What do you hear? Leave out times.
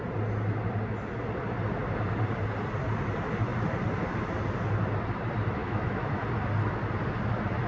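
Seoul Subway Line 4 electric train running through an underground station without stopping.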